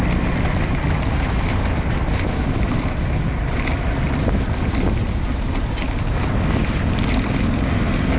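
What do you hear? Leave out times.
A vehicle's engine humming steadily while driving along a road, over a rumble of road and wind noise. The hum's pitch shifts slightly a couple of times.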